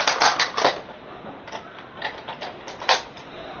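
Sharp plastic clicks and rattles from a Nerf blaster being handled: a quick run of clicks in the first second, scattered fainter ticks after, and one loud click about three seconds in.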